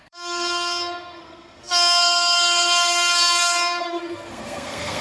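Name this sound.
train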